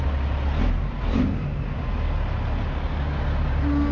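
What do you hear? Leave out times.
Big-rig air horn sounding a multi-note chord over the steady low rumble of diesel truck engines.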